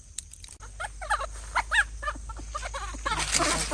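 A baby monkey squeaking: a run of short, high, rising-and-falling squeaks starting about a second in, followed near the end by a rustling, scrabbling noise.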